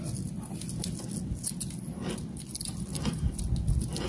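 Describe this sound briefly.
Fishing line being hauled in hand over hand after a strike: faint rustling and scraping of line through the hands.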